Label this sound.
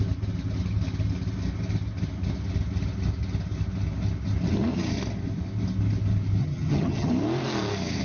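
car exhaust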